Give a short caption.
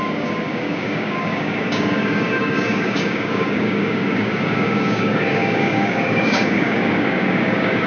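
Automatic car wash machinery running: a steady rushing and rumbling from the spinning cloth brushes and water spray, with a few sharp knocks.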